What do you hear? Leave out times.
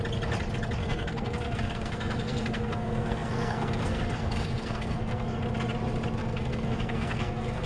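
Volvo B9TL double-decker bus driving along, heard from inside the saloon: its engine running with the engine cooling fan giving a steady hoover-like whir over the road rumble. Some of the whining tones fade in and out as the bus drives.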